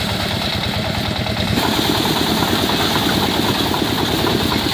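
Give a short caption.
Engine-driven soya bean thresher running.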